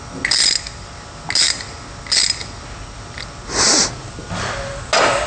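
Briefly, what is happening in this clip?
A small 7 mm wrench ratcheting as it tightens the two nuts holding a toggle switch's back plate.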